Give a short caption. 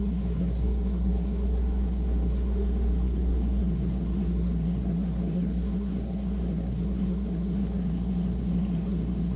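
Steady electrical mains hum, a low buzz with a ladder of overtones over faint tape hiss, unchanging throughout; no race sound or commentary is heard.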